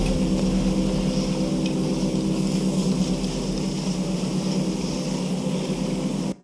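Chairlift drive motor running at steady speed, a hum of several steady tones with a hiss over it, which cuts off suddenly near the end.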